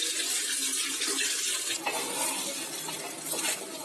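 Wooden spatula stirring cut raw mango pieces and ground spice powder in an aluminium pan, a continuous scraping and shuffling of the pieces, with a faint sizzle from the low flame under the pan.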